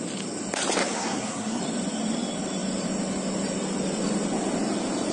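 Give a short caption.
Train 18 (Vande Bharat Express) electric multiple unit running in past the platform: a steady electric hum and low drone that grows slowly louder as the train draws near.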